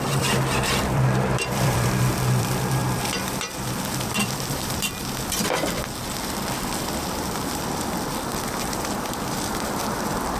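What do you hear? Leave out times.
Egg and shredded ham sizzling steadily on a hot flat steel griddle.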